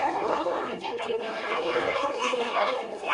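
A group of children chattering and talking over one another, a steady hubbub of many voices at once.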